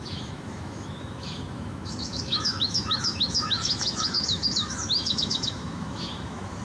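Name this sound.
songbird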